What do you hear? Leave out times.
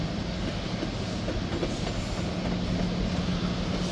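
Freight train's tank cars rolling past, steel wheels running over the rails with a steady rumble.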